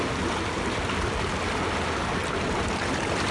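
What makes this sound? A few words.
sea waves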